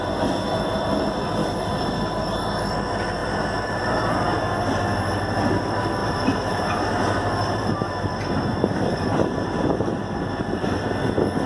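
Diesel locomotive hauling a goods train past close by, its engine running steadily under the rolling noise of wheels on rails. A thin, steady high-pitched wheel squeal rides over it, with occasional clicks from the track.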